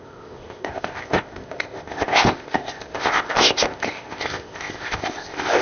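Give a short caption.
A cardboard Panini Prizm football mega box being opened and its packs pulled out by gloved hands.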